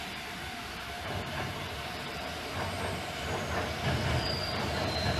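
Sanyo Electric Railway 3000-series electric train crossing a river bridge, its wheels and bridge deck rumbling and growing steadily louder as it approaches.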